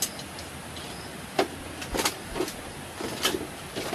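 A few light, scattered clicks and knocks of objects being handled, over a faint steady background hiss.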